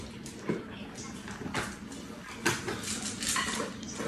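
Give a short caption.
Dogs eating dry kibble from metal bowls: irregular crunching and small clinks of food against the bowls.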